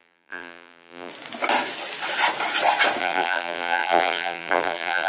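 Wooden spatula stirring and scraping a thick jaggery-and-coconut kamarkattu mixture around a non-stick frying pan, with irregular scrapes and knocks and one sharp knock a little under one and a half seconds in. The syrup has reached rolling consistency and is being stirred in its last minutes on the heat. The sound cuts off abruptly near the end.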